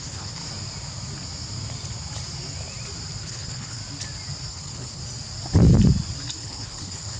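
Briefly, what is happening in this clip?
Insects chirring steadily in a high, even band over a low rumble.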